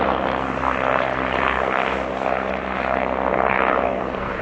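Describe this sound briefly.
The engines of an Avro Tutor and a de Havilland Tiger Moth droning together as the two biplanes fly past in formation. The Tutor has an Armstrong Siddeley Lynx seven-cylinder radial; the Tiger Moth has a Gipsy Major four-cylinder inline.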